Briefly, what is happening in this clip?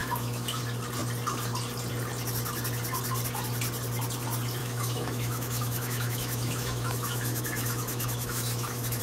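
Colored pencil scratching on paper in quick, repeated shading strokes, faint and continuous over a steady low hum.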